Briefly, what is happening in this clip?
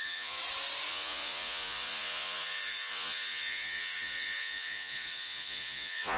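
Angle grinder with a cut-off disc cutting through a metal pipe: a steady high-pitched whine with a grinding hiss.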